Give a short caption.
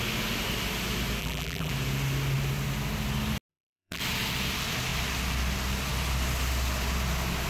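Street traffic going by on a wet road: diesel trucks and motorcycles passing with engine hum and tyre hiss on the wet asphalt.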